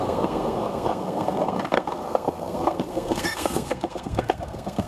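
Skateboard wheels rolling on street pavement: a steady rumble broken by sharp clicks as they cross cracks and joints.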